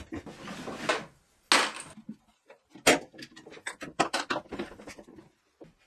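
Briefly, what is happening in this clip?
Close-up handling sounds of a wooden dresser being taken apart: a screwdriver working drawer-knob screws and a wooden drawer being moved. They come as a string of sharp knocks, clicks and short scrapes with brief pauses between them.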